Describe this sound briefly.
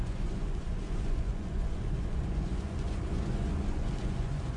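Suzuki Eeco's 1.2-litre four-cylinder petrol engine running while the van drives, with road noise, a steady low drone whose pitch shifts now and then with engine speed.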